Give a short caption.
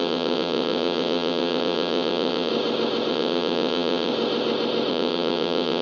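Model Rosenbauer Panther 6x6 airport fire truck running steadily while its roof monitor sprays water, a constant engine-like drone.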